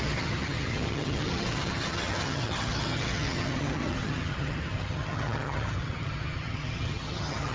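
Steady road traffic noise: vehicle engines and tyres on a street.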